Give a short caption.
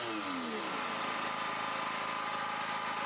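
Electric random orbital sander with a mesh abrasive disc running.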